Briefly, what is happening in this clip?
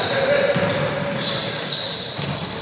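Live indoor basketball game: a basketball bouncing on the hardwood court and sneakers squeaking, with voices calling out across the court, all echoing in a large gym.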